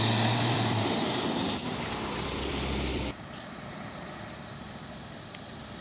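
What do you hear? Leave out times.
Heavy diesel trucks passing close by, their engines running steadily with a low drone.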